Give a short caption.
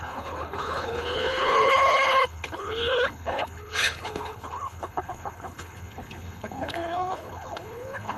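Chickens clucking close by.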